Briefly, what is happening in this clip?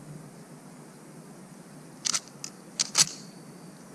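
Sharp metallic clacks of an M14 rifle's action being worked by hand.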